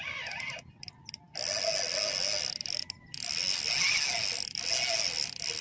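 Fishing reel running under load as a hooked fish is played: a continuous mechanical buzz that starts about one and a half seconds in, with brief stops.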